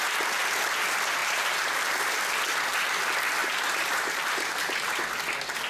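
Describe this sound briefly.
Audience applause.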